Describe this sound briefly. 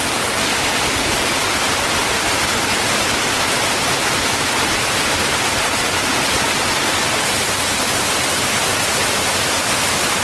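Steady rush of running water, like a forest stream.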